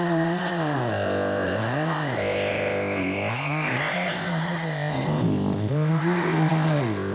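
Chainsaw cutting into thick lake ice, its motor speed sagging several times as the chain bogs down in the cut and then picking back up.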